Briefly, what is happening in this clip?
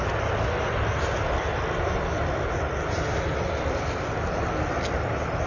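Two women talking quietly outdoors over a steady low hum, with a few faint light clicks and rustles.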